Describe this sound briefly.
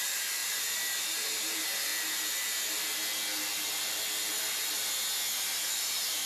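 Angle grinder with a cut-off disc cutting through the steel wall of an air-compressor receiver tank.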